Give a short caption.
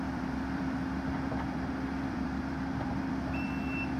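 Kubota compact track loader's diesel engine working.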